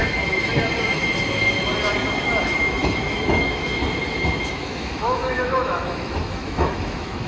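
Sapporo City Tram Type 1100 "Sirius" low-floor tram passing and pulling away along street track, with a steady high-pitched whine that stops about four and a half seconds in, over the rumble of the tram and street.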